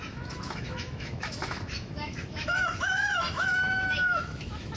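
A rooster crows once about halfway through, a three-part cock-a-doodle-doo whose last note is held longest.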